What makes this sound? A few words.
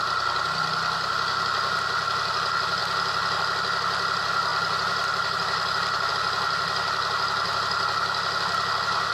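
airplane engine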